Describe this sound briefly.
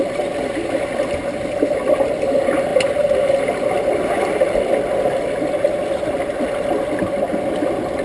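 Muffled water noise picked up underwater in a swimming pool as swimmers in fins move through it: a steady low rush with a few faint clicks.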